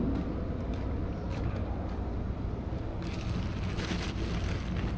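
A clear plastic bag crinkles for a second or so around three seconds in as a potted blueberry bush is lifted out of a cardboard shipping box, over a low, steady rumble.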